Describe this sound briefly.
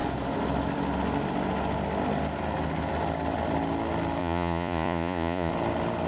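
The twin radial engines of a B-25 Mitchell bomber running at low power as it taxis: a steady, deep propeller drone whose tones drift slightly in pitch.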